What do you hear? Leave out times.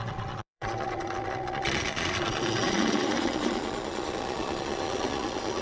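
Bench drill press running, its motor humming with a steady whine while the bit cuts 10 mm bolt holes through a steel motorcycle rear sprocket.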